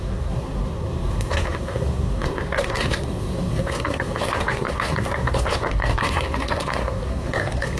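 Fish oil softgels rattling in a plastic supplement bottle as it is tipped and shaken out into a palm: a few short rattles, then a quick run of clicks lasting about three seconds from about halfway in.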